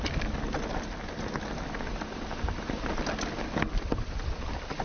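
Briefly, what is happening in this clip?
Mountain bike tyres rolling fast over loose gravel and stones, with many small clicks and rattles from stones and the bike, and wind buffeting the handlebar-mounted microphone as a steady low rumble.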